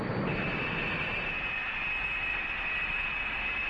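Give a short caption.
McDonnell Phantom jet fighter passing.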